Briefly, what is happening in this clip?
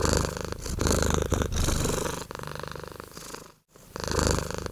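Persian cat purring in long swells that rise and fall with its breathing.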